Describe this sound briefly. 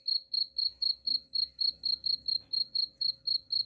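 Cricket chirping.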